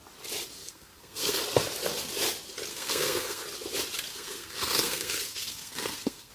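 Footsteps crunching and rustling over the forest floor in an uneven run of steps, with a couple of sharp snaps among them.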